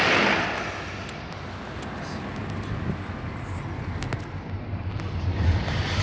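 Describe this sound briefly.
Steady road and engine noise of a moving car, heard from inside the cabin.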